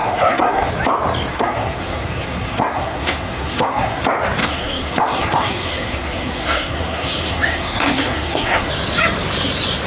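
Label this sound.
chopping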